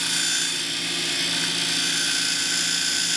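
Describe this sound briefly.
Table saw running at full speed with a wooden board pressed and dragged against the side of the spinning blade, heating it by friction. A steady whine of several held tones.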